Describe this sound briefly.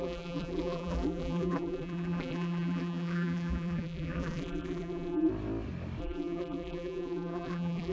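Dirt bike engine heard from on the bike, revving up and falling back again and again as the rider accelerates, shifts and rolls off around a motocross track, with wind noise and chassis clatter.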